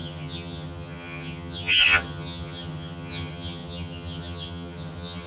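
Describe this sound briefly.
Small birds chirping in the background, many short high chirps scattered throughout.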